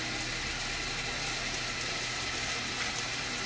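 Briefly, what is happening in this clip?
Water running steadily from a hose into a plastic basin over a constant hum, with a few short splashes as water is scooped up and poured over a wet dog.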